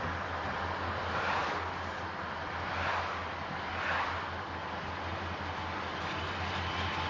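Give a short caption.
Steady road and engine drone of a car travelling at speed, heard from inside the cabin, mixed with a diesel freight train running alongside. Several short swishes of noise come and go at irregular intervals.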